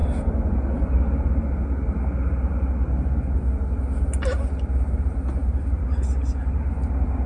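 Steady low rumble inside a car's cabin with the engine running, and a brief click about four and a half seconds in.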